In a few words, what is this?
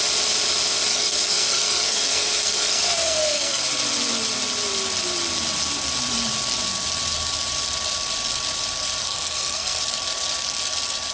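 lathe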